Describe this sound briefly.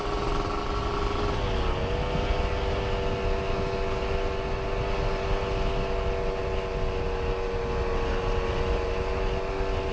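Yamaha RX-King 135 two-stroke single-cylinder motorcycle engine pulling through the gears.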